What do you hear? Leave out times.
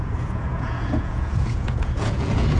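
Knocks, taps and scrapes as interlocking plastic deck mat tiles are pressed into place and a portable plastic fuel tank is shifted onto them, over a steady low rumble.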